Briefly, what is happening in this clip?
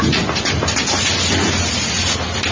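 Gravity-feed paint spray gun hissing as it sprays paint onto a car's side panels.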